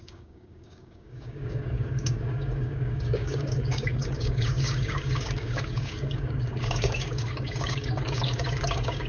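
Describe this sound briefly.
Two light clicks.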